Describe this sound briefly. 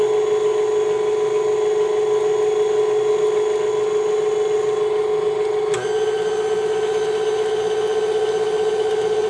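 Electric stand mixer running with its dough hook turning flour and warm water into a soft bread dough.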